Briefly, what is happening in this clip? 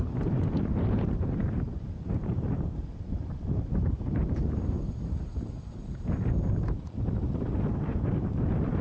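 Gusty wind blowing across the microphone: a low rushing noise that keeps swelling and easing.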